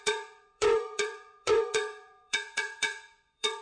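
Large cowbell (mambo bell) struck with the tip of a drumstick: about ten short metallic strokes, mostly in pairs, each ringing out briefly.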